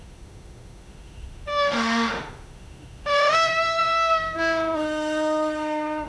Mladinska, Maribor, Slovenia - late night creaky lullaby for cricket/9
cricket outside, exercising creaking with wooden doors inside